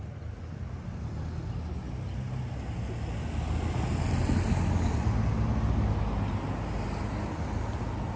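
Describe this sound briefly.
City road traffic.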